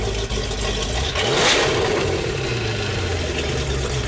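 Motorboat engine running with a steady deep rumble, and a brief rushing swell about one and a half seconds in.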